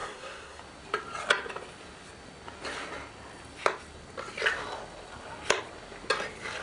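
A metal spatula scraping and clinking against a metal kadhai as grated carrots and sugar for gajar ka halwa are stirred. The strokes are irregular sharp clinks and short scrapes, about one a second.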